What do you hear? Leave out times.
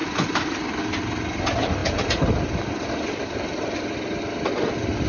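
An engine running steadily, its low note stepping up and down now and then, as machinery pulls a portable building onto a trailer.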